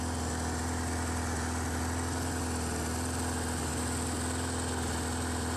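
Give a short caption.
1980 Suzuki GS550L's air-cooled inline-four engine idling steadily while warming up from a cold start.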